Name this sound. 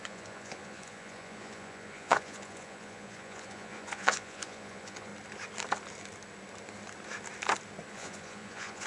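page turning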